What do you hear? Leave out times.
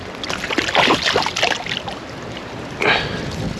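Stream water flowing steadily.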